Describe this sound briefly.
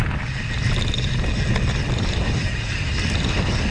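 Mountain bike being ridden over a trail.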